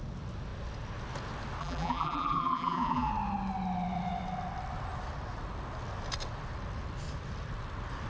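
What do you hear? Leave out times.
Steady wind rumble on the microphone throughout.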